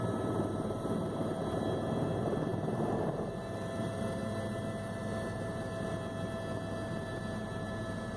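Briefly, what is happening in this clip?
Helicopter's turbine engine and rotor heard from inside the cabin.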